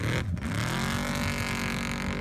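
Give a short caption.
Trophy truck engine revving hard at full throttle as it passes, its pitch swooping up and down.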